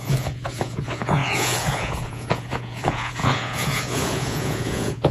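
Thick board-game cardboard pieces being handled and slotted together: faint rubbing and scraping with scattered light taps and clicks, over a low steady hum.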